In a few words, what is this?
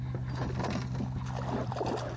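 boat motor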